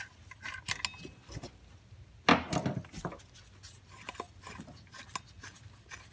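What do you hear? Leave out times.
Water pump pulley bolts being unscrewed by hand from the pulley on a 3.4L V6: scattered small metallic clicks and clinks, a few ringing briefly.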